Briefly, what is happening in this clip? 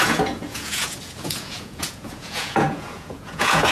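Siegley StS #7 bench plane taking shavings from straight-grained pine.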